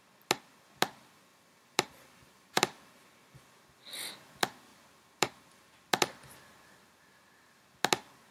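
Computer mouse buttons clicking at irregular intervals, about a dozen clicks with several quick double-clicks among them.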